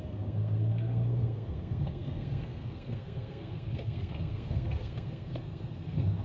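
Car engine and road noise heard from inside the cabin while driving slowly: a steady low rumble that swells briefly about half a second in.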